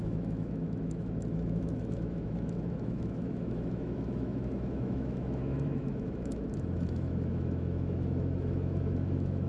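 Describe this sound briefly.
Car engine and tyre noise heard from inside the cabin while driving, a steady low drone.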